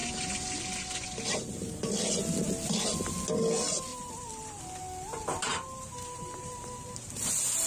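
Diced potatoes sizzling in hot oil in an iron wok, with a metal spatula scraping and turning them in several short strokes. About seven and a half seconds in, the sizzle jumps to a loud hiss as wet spinach leaves are dropped into the hot oil.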